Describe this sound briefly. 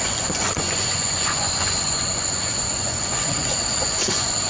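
Steady high-pitched drone of forest insects, holding two pitches throughout, with a few short sharp clicks scattered through it.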